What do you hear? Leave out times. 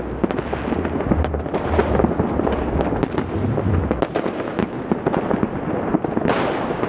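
Many fireworks and firecrackers going off across a city at once: a continuous crackle of bangs and pops with no letup.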